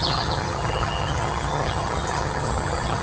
Plymouth, UK - On footbridge, Kinterbury Creek
7 December